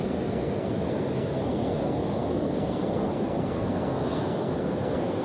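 Heavy ocean surf breaking and washing up a sand beach in a steady, loud roar, with wind buffeting the microphone.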